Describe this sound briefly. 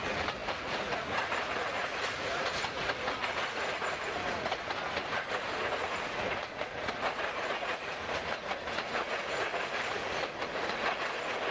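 Freight cars of a long train rolling past, steel wheels clattering in a rapid, continuous stream of clicks and bangs as they cross a rail diamond, over steady wheel-on-rail noise.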